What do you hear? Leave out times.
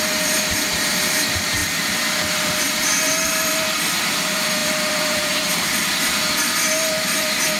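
Caramba wet-and-dry vacuum cleaner switched on.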